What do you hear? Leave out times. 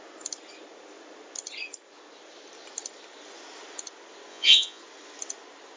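Computer mouse clicking.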